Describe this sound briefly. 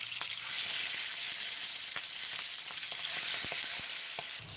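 Marinated milkfish (bangus) pieces frying in hot oil in a pan.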